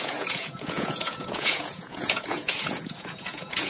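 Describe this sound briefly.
Long-handled rakes and hoes scraping across packed dirt, raking up dry twigs and leaves: a busy, irregular run of scrapes and metallic clinks.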